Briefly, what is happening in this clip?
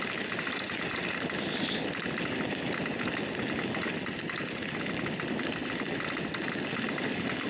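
Bicycle tyres rolling over a gravel path: a steady crunching hiss full of small crackles and rattles.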